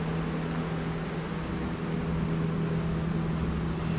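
Steady mechanical hum, a constant low tone under an even hiss, unchanging throughout.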